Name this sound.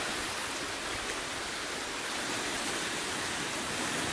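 ocean surf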